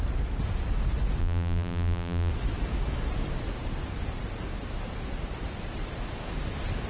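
Steady rush of wind buffeting the camera microphone in flight under a paraglider wing, a loud low rumble.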